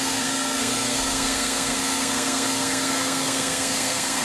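Steady machine hum from a powered-up 1995 Toyoda horizontal machining center standing idle, with a constant low tone over an even whirring hiss.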